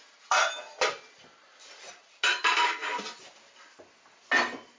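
Metal pans and pan lids being handled and set down: a few sharp clanks, a quick run of clinks in the middle with a brief metallic ring, and a last clank near the end.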